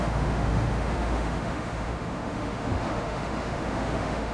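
Sea water rushing and splashing past a sailboat's hull and churning in its wake as it motors and sails along, with wind on the microphone. A low steady hum fades out about two seconds in.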